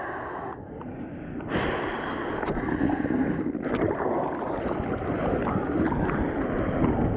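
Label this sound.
water splashing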